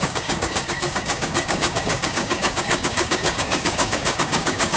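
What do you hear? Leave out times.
Case 150 HP steam traction engine working hard under load.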